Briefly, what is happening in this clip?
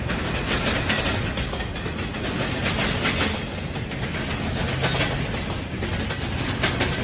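Double-stack container well cars of a CSX intermodal freight train rolling past, with a steady rolling noise and steel wheels clicking in clusters over the rail joints.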